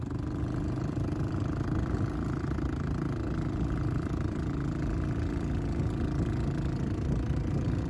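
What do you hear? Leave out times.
ATV (quad bike) engine running steadily while riding across sand.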